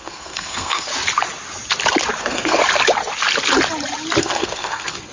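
Footsteps splashing through a shallow, rocky stream: uneven sloshes of feet in the water with scattered sharp knocks and scrapes on the stones.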